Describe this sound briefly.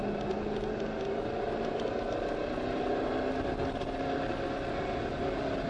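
C5 Corvette Z06's LS6 V8, heard from inside the cabin at speed on a race track.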